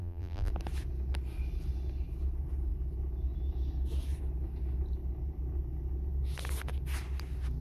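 Vehicle engine running, heard from inside the cabin as a steady low rumble. A few short clicks and knocks come about two-thirds of the way in.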